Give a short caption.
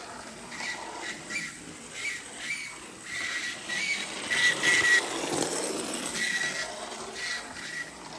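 Vintage Playart model locomotive's exposed motor and gearing running along the track, a whirring rattle with a repeated high-pitched tone coming and going. This is the odd noise it makes at higher speed, and a sign that something in the drive is not right.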